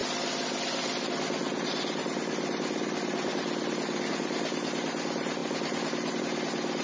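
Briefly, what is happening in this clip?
Circular rip saw on a home-made saw bench, driven by a small stationary engine, ripping a long plank lengthwise. The engine runs steadily under the hiss of the blade cutting through the wood. The hiss changes in tone a few times as the board is fed through.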